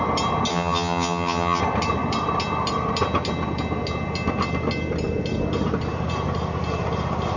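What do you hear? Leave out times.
Miniature ride-on train running along its track, with a steady rumble and rattle from the moving cars.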